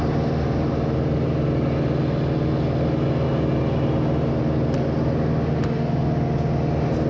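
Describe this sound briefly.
Bucket truck's engine running steadily at a raised speed to drive the aerial lift's hydraulics while the boom moves.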